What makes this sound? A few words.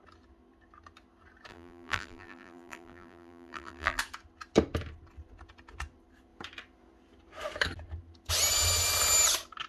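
cordless drill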